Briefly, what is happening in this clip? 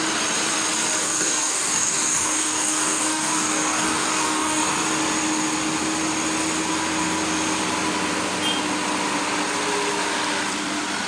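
Road traffic climbing a steep hill: the diesel engines of a coach and a loaded cargo truck pulling hard uphill, with motorcycles and cars passing close by.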